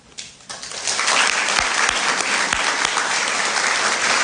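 Audience applauding, starting about a second in and quickly building to a steady level. A few sharp knocks stand out in the middle.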